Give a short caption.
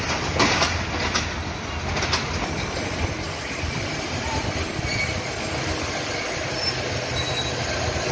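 Pakistan Railways passenger coaches rolling past: wheels clicking over the rail joints on top of a steady rumble.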